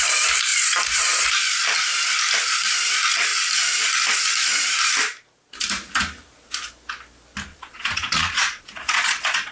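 LEGO Power Functions motors running the domino-laying machine: a steady mechanical whir of plastic gears with regular clicking from the indexing mechanism, about three clicks a second. It cuts off abruptly about five seconds in. Scattered plastic clicks and knocks follow as the LEGO machine is handled.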